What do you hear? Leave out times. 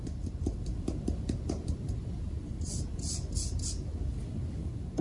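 Kitchenware clinking during baking preparation.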